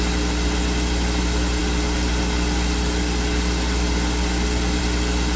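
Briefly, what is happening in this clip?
Steady electrical hum with a few low overtones under a constant hiss, unchanging throughout; no voice comes through.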